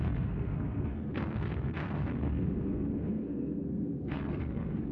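Naval gunfire and explosions: a continuous low rumble broken by sharp blasts, one at the start, two close together around one and a half to two seconds in, and another a little past four seconds.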